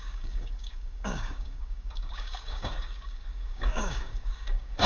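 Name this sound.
water splash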